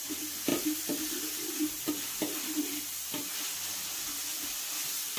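Ground beef sizzling in hot oil in a wok, with a spatula scraping and clacking against the pan as it presses and breaks up the meat. The clacks come irregularly, several in the first three seconds and once more near the end, over a steady sizzle.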